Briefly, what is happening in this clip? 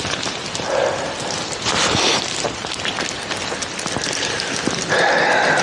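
Water dripping in a limestone cave: scattered faint drips throughout.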